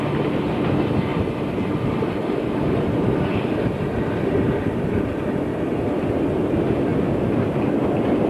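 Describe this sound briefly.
Union Pacific freight train's boxcars rolling past: a steady, loud rumble of steel wheels on rail with some clickety-clack.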